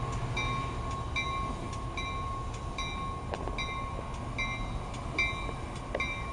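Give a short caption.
Metra bilevel commuter coaches rolling past on the rails.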